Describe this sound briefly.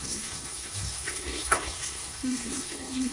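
Half-boiled chicken pieces deep-frying in oil in a steel kadai, a steady sizzle.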